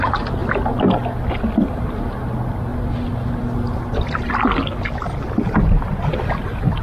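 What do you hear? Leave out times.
Canoe being paddled: paddle strokes in the water with irregular splashes and knocks.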